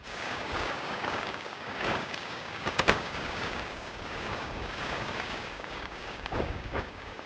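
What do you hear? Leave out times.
Tent fabric of a UP-2 pop-up hub tent rustling and swishing as the tent is pushed up and opened out from inside.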